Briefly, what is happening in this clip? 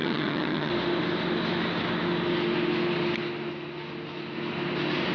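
A 7-ply corrugated board production line running.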